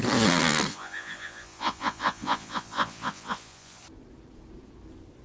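A person's loud cry with a falling pitch, followed by laughter in a quick run of about eight short bursts.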